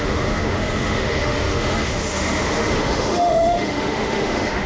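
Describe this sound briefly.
Go-kart engine running hard with the driver aboard, its pitch rising and falling as the throttle opens and closes through the corners.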